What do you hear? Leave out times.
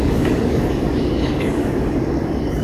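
R142 subway train running on the elevated steel structure.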